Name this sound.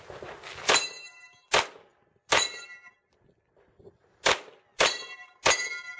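pistol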